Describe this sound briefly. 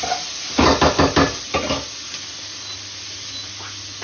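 Chopped peppers and chillies sizzling steadily in a frying pan.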